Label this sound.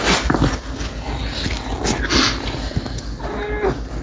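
cat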